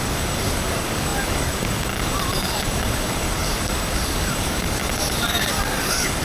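Open-air sideline noise at a youth flag football game: two quick clusters of sharp clicks or claps, about two and five seconds in, and faint short shouts near the end.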